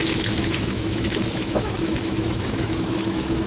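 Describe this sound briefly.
Pirozhki deep-frying in a pan of hot oil.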